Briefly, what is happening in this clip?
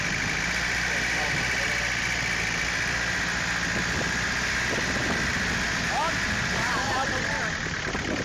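Exposed engine of an open-frame vehicle running steadily, heard close up as the vehicle drives.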